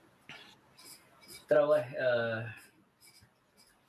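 A man speaking one short phrase between quiet pauses, with a brief click about half a second in.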